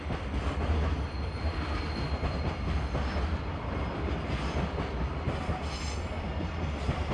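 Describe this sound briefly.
Long freight train of loaded container flat wagons rolling steadily past close by on a curve: a loud, continuous rumble and clatter of steel wheels on rail. Faint high wheel squeals come and go now and then, the flanges rubbing the rail through the curve.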